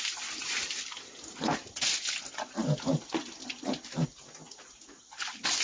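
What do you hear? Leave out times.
Stiff plastic scrub brush rubbing over a wet pig's coarse hair in quick repeated strokes, with the pig grunting now and then.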